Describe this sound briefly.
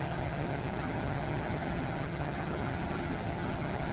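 Shallow river water running over a rocky bed: a steady, even rush of flowing water.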